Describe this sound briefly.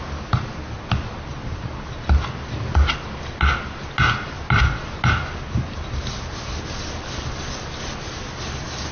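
A small steel bowl pressing a crumbly date-and-jaggery mixture flat in a steel plate: scattered knocks as the bowl is set down and pressed.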